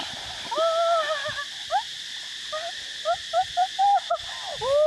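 Excited wordless cries from a person's voice: short rising-and-falling 'oh' sounds in quick runs, with two longer held cries, the loudest near the end.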